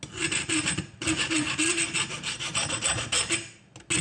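Hand file rasping across the steel jaws of pliers held in a bench vise: a run of quick back-and-forth strokes, about three a second, a short break about four seconds in, then two more strokes.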